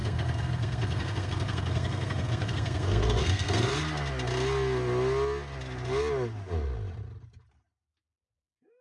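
1995 Sea-Doo SPX jet ski's two-stroke twin engine running after a start, revved up and down a few times, then dying about seven and a half seconds in. It is running only on the primed fuel, since the fuel had not been turned on.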